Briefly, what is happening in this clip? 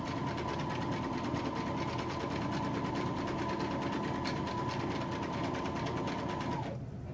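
Electric household sewing machine running steadily as it stitches the side seam of a fabric cushion cover.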